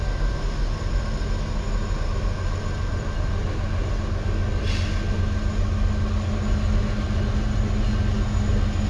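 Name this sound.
diesel locomotive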